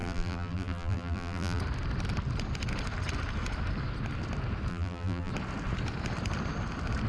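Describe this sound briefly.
Mountain bike ridden over rough ground: steady wind rumble on the action camera's microphone, with tyre noise and many short rattles and knocks from the bike.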